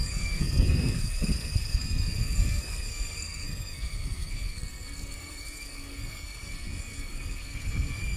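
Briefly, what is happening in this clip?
Homemade RC tractor's small electric motor and WPL gearbox whining as it drives over sand. The whine is high, with several overtones, and wavers a little in pitch with the throttle, over an uneven low rumble.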